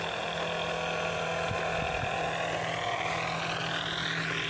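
Electric RC model AT-6 Texan's brushless motor and propeller whining, its pitch rising over the last couple of seconds as the throttle comes up.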